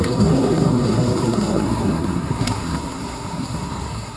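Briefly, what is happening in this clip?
Wind buffeting and road rumble picked up by a handlebar-mounted GoPro action camera while cycling on pavement.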